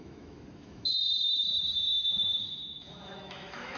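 Referee's whistle blown in one long, steady blast lasting about two and a half seconds, starting suddenly about a second in. It is the signal for the swimmers to step up onto the starting blocks.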